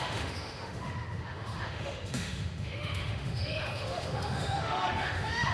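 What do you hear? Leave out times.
Volleyball play in a gymnasium: the ball struck and bouncing again and again, with players' and spectators' voices throughout, echoing in the large hall.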